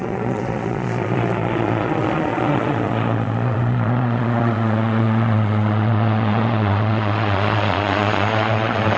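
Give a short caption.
C-130 Hercules turboprop transport passing low overhead, its four propeller engines droning with a strong low hum.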